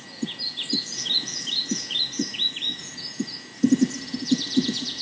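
Background nature-sound bed of the meditation track: birds chirping in short falling chirps about twice a second over soft low thuds. A faint steady high tone runs throughout. About three and a half seconds in, a quicker bird trill joins.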